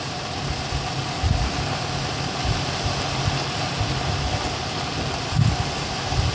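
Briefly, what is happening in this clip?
Onion and tomato frying in oil in a non-stick pan, with raw turkey pieces just added, making a steady sizzle.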